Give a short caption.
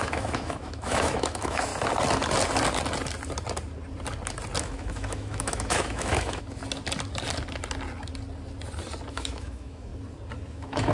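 Plastic packaging of a frozen corndog bag crinkling as it is handled.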